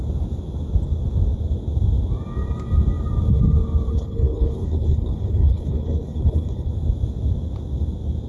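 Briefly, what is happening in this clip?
Low, uneven rumble of wind on the microphone outdoors.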